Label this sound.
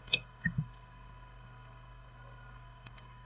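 computer mouse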